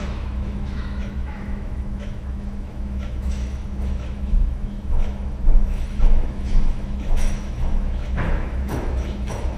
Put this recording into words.
Hotel Delta in, Dzierżoniów, former Reichenbach, waiting... (Sony PCM D50)